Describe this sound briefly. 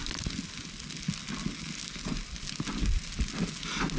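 Wood campfire crackling with scattered sharp pops, a trout on the grill grate above sizzling faintly.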